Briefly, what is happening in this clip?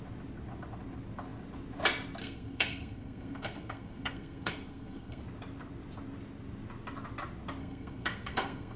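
Irregular light clicks and taps of tools and screws on a sheet-metal power-supply housing as its board is being removed, over a steady low hum.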